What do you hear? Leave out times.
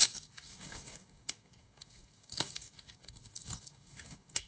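Utility knife blade slicing through a bar of soap scored into small cubes, the cubes crackling and breaking off under the blade.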